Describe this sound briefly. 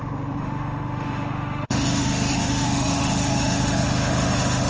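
Small engine of a walk-behind mini tiller running steadily.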